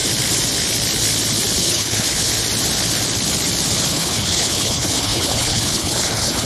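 Mil Mi-17 helicopter's turbines and main rotor running steadily on the ground: a constant low hum under a loud hiss, with wind noise from the rotor wash on the microphone.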